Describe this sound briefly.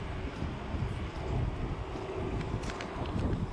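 Steady wind buffeting the microphone and road rumble from a road bicycle riding along at speed in a group of cyclists.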